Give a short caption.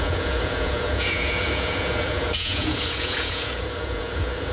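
Steady low rumble of a Long Island Rail Road M7 electric railcar, heard from inside its restroom. Four short bursts of hissing come over it.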